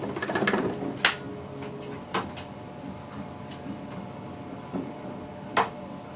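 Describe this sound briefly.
Clicks, knocks and rattles of handling in the driver's cab of a VIRM double-deck electric train, over a steady hum from the train's equipment.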